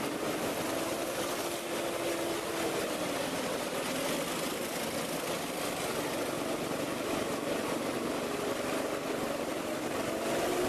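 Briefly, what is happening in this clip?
Go-kart engine running loudly under the driver, at speed around the track.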